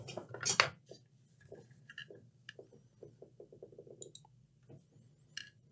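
Laptop motherboard being handled on a workbench: one sharp knock about half a second in, then faint scattered clicks and a run of soft taps.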